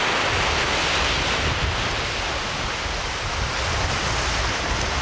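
Ocean surf breaking steadily on a beach, with gusts of wind rumbling on the microphone.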